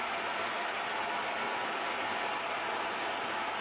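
5-axis CNC machining centre's spindle running a small ball-end mill across a metal mould surface: a steady, even hiss.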